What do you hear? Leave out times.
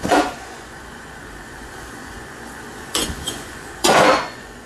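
A knife and hands knocking against a stainless steel sink drainer.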